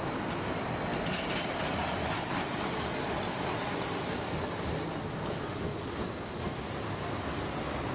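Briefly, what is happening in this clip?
Steady city street traffic noise, with road vehicles and a bus running close by in slow traffic.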